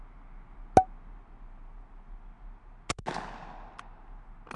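A Mossberg 500 .410 pump shotgun fires a single shot, a sharp crack about a second in, followed later by a few quieter sharp clacks, including a double clack with a brief rattle around three seconds in.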